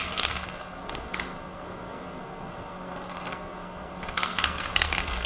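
Computer keyboard typing in short bursts of quick key clicks, with pauses between them.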